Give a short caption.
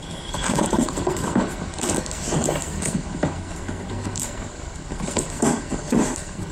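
Cardboard toy box handled and turned over by hand: scattered knocks and taps against the box with short rustling crinkles.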